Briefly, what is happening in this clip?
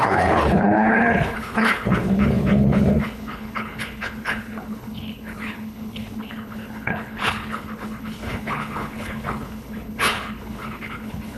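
Two wolfdogs growling in rough play.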